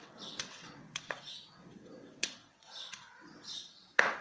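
A stone pounding fresh turkey berries (sundakkai) inside a plastic bag to crack them open. Several sharp, irregular taps with plastic crinkling between them; the loudest strike comes near the end.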